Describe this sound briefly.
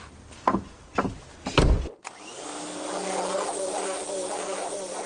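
A few loud knocks and thumps.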